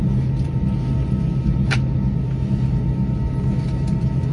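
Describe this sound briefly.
Steady low drone of an A320-family airliner's jet engines at idle, heard from inside the passenger cabin.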